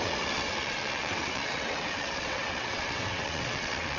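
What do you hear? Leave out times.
A train passing close through a station platform at speed.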